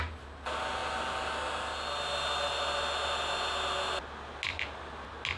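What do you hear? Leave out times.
Handheld rotary tool cutting into a dried ginseng root in several loud, hissy bursts.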